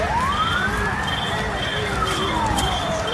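Emergency vehicle siren wailing, one slow rise and fall in pitch over about three seconds, over steady low street rumble. A shorter high tone pulses about twice a second throughout.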